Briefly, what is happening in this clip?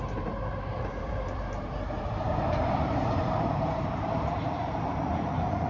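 Running noise heard from inside a Kawasaki C151A metro car in motion.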